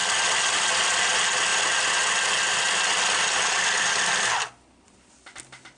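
Mini electric sewing machine running steadily as it stitches through the layers of a padded quilt, then stopping abruptly about four and a half seconds in. A few light clicks follow.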